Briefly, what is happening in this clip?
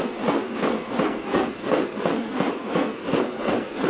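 Male riflebird, a bird of paradise, in courtship display: a few sharp wing rustles.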